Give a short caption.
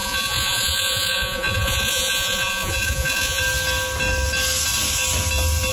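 Morehead & North Fork No. 12, an 0-6-0 steam locomotive, hissing steam steadily over a low rumble.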